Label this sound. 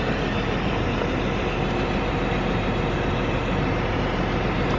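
truck engine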